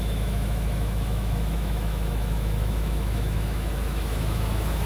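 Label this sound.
truck engine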